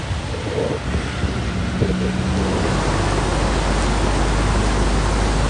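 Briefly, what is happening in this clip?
A vehicle driving through deep floodwater.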